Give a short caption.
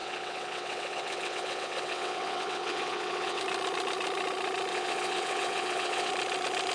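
1988 Yamaha 8SG 8 hp two-stroke tiller outboard running in a test barrel, idling steadily.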